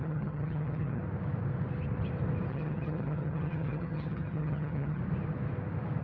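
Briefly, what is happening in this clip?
Steady outdoor background ambience: a constant low rumble with a faint steady hum, and scattered short, faint high chirps.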